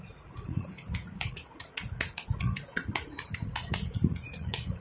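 Dry slate-pencil and clay rotis being handled by hand on a steel plate: irregular sharp clicks and crackles, several a second, over low dull thumps of handling.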